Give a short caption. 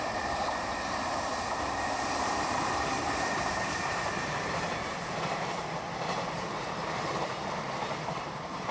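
JR Freight container train passing at speed.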